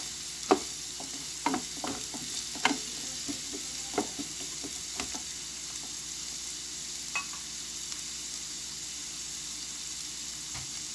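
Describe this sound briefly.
Sliced onions and garlic sizzling in hot oil in a frying pan while a spatula stirs them, knocking and scraping against the pan.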